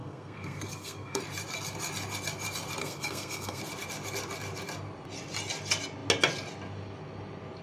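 Metal spoon scraping and stirring chili powder into sauce in a stainless steel bowl. A fast, gritty rasping starts about half a second in and runs for several seconds. A few louder clinks of spoon against bowl come near the end.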